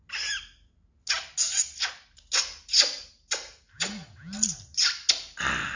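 A woman making a dozen or so short, breathy mouth sounds in quick, uneven succession, two of them with a brief voiced rise and fall in pitch.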